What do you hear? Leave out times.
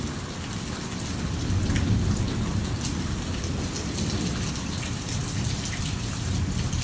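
Steady rain falling.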